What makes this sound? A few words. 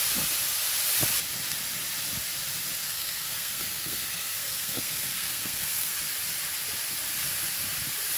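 frying pan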